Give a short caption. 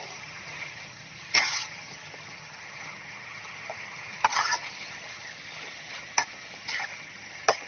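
Water spinach and pork stir-frying in a metal wok: a steady sizzle with the metal spatula clanking and scraping against the wok at irregular intervals.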